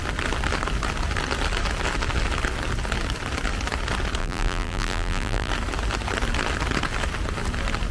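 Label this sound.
rain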